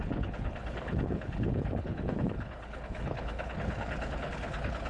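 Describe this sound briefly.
Cummins turbo diesel of a 1985 International COF9670 cabover semi tractor idling steadily.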